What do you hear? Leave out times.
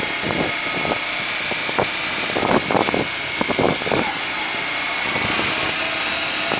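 A motorcycle riding along at low speed: a steady engine and road noise with a thin high whine, broken by irregular short knocks.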